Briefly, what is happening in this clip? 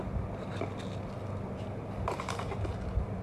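Scattered small clicks and rustles of a cardboard candy-kit box and its packaging being handled.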